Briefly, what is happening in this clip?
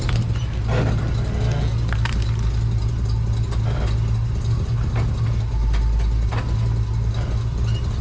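Truck engine running steadily at low revs while its big tyre rolls over a plastic RC toy car, with scattered cracks and crunches of the toy breaking.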